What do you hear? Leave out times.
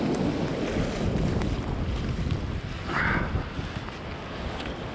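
Wind buffeting the microphone in gusts over surf breaking on a beach.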